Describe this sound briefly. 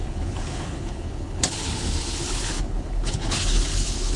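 Car driving slowly, heard from inside the cabin: a steady low engine and road rumble, with stretches of hiss that come and go sharply several times.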